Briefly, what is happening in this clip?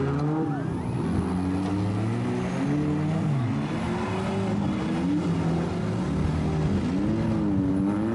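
Several four-cylinder demolition derby cars' engines running and revving at once, rising and falling in pitch as the cars push each other.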